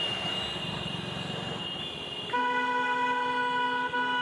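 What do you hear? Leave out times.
Road-vehicle horns honking over a steady engine hum.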